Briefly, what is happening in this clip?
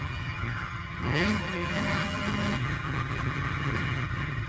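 125cc Husqvarna motocross bike's engine revving hard and falling off again and again as the rider shifts gears and rolls the throttle on and off, with a rush of wind noise underneath.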